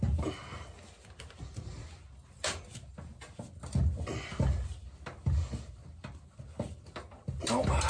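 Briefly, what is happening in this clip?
A screwdriver working at a stuck screw in a gas boiler's sheet-metal burner panel, with scraping and irregular sharp clanks of metal on metal.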